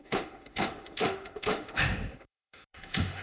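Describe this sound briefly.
Slide hammer slammed repeatedly against its stop, a sharp metallic clank with each stroke, pulling on a seized blade hub stuck on a 2003 Honda HRR216 lawnmower's crankshaft.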